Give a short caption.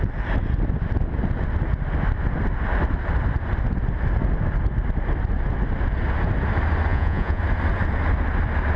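Honda NC700X motorcycle riding at road speed: wind rushing over the camera microphone, with the bike's parallel-twin engine and tyre noise underneath in a steady low rumble.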